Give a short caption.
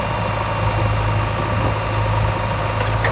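Diesel engines of a JCB 3DX backhoe loader working its digging arm and a Mahindra tractor idling beside it: a steady low engine drone that swells and eases slightly as the backhoe works.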